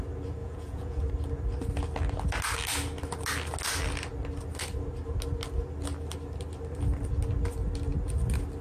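Hands handling the black plastic casing of an Ambrane P1511 power bank: scattered clicks and rubbing, with two louder rustling scrapes about two and a half and four seconds in, over a steady low hum.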